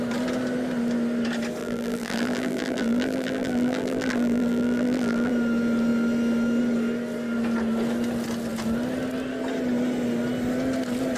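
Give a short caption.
Komatsu hydraulic excavator's diesel engine running steadily under load while it uproots trees, its drone stepping slightly up and down in pitch as the hydraulics work, with scattered short cracks and clicks.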